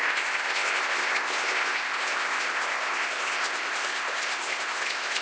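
A seated assembly of parliamentary deputies applauding steadily: many people clapping together without a break.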